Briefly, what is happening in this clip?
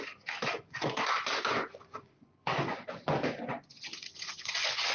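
Trading card pack wrappers being torn open and crinkled, and cards shuffled by hand, in irregular bursts of rustling with short pauses between them.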